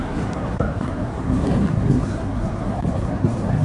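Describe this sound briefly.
Marker pen writing on a whiteboard: faint scratching strokes of the felt tip, with a couple of light taps.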